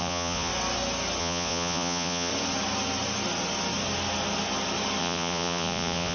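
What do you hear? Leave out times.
Chainsaw running steadily as it saws through a sedated white rhino's horn.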